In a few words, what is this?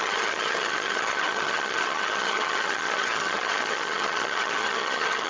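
film projector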